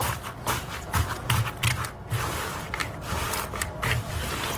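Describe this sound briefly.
Hands pressing and squishing slime.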